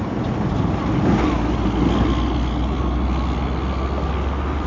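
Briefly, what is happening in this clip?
Diesel tractor-trailer dump trucks driving past, engines running and tyres on the road.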